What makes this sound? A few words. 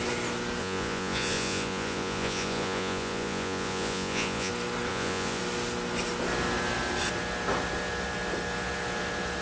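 mains hum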